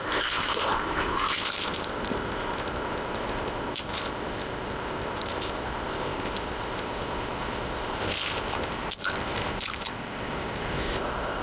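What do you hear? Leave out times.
Shallow river water running steadily over a cobble bed.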